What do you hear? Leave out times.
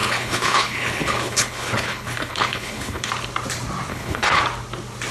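Plastic packaging of a bag of confetti paper bedding crinkling and rustling as hands tug and squeeze at it, trying to get it open.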